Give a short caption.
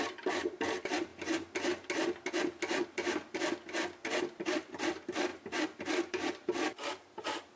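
Zucchini being julienned on a plastic julienne slicer set over a container.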